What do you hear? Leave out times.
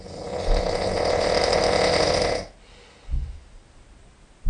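A man snoring.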